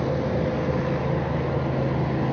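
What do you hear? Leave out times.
An engine running close by.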